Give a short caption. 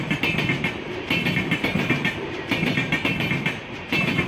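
Passenger train of LHB coaches passing close by at speed: a loud, steady rolling roar with a rhythmic clatter of wheels over the rail joints.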